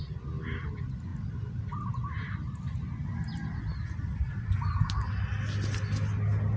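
Birds calling over an open rice paddy: a short warbled call repeated about every two to three seconds, with other brief calls higher in pitch in the first half. A low steady hum builds in the second half.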